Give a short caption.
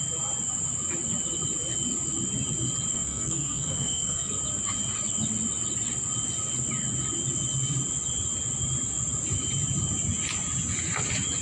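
Insects chirring in a steady, high-pitched drone.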